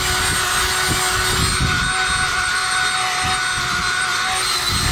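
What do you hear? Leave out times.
Power drill spinning a wire brush against wet asphalt to scrub out an oil stain: a steady motor whine over a harsh scraping hiss.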